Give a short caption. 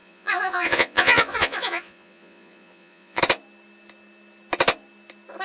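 Claw hammer driving small nails into a plywood board: about ten quick runs of light taps, one run per nail, with short pauses between while the next nail is set.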